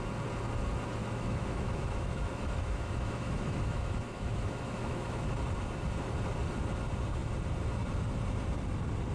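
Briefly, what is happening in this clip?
Yamaha YZF-R6S inline-four engine running at steady cruising revs under way, over heavy wind rumble on the microphone.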